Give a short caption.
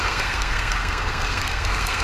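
Steady rush of wind buffeting the microphone, with a dirt bike engine running under it during a race.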